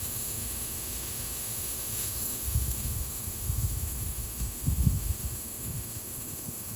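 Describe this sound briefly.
Garden hose spraying water onto a hot aluminium anthill casting, a steady rushing hiss of spray and steam.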